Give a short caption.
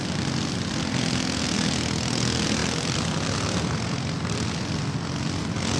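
Riding lawn mower engines running together in a steady, continuous drone as the mowers drive around the muddy arena.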